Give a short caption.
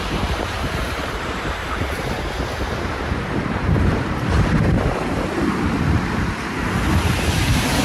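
Wind blowing hard and buffeting the microphone.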